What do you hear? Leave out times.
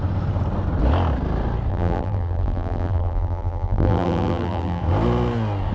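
Yamaha XT660's single-cylinder engine running under way, revved up and eased off again and again.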